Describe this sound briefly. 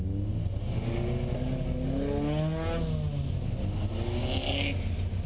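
1979 Volkswagen Golf GTI's four-cylinder engine, heard from inside the car, revved up and down in several short blips while creeping forward.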